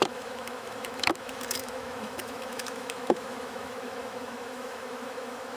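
Many honey bees flying around an opened hive, a steady buzzing hum, with a few short light clicks over it.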